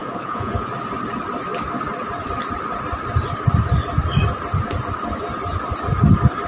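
Steady background hiss with a constant high hum, faint ticks and short high chirps, and a few soft low bumps about three and a half seconds in and again near the end.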